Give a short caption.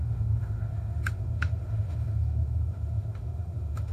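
Light, scattered clicks of a small precision screwdriver and fingertips working the hands off a clock dial, over a steady low hum.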